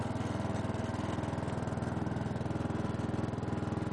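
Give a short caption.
The 12 hp Briggs & Stratton engine of a Murray rear-engine riding mower running steadily while the mower drives along.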